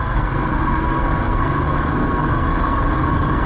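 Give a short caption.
Motorcycle engine running steadily while riding, with road and wind noise, heard from a camera mounted on the bike. A steady high whine sits above the engine.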